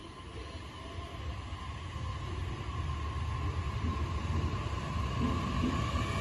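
E531-series electric train accelerating away from the platform. Its inverter-driven traction motors whine and rise in pitch over a low rumble of the running gear, growing steadily louder.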